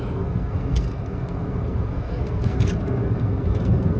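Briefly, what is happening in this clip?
Car driving on the road, heard from inside the cabin: steady engine and tyre rumble, with a few louder swells.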